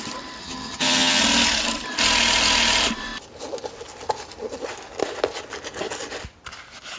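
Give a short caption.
Shoe-workshop sounds.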